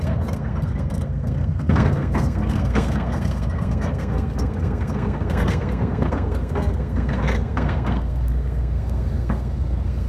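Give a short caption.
Hitachi tracked excavator at work: its diesel engine running steadily under load.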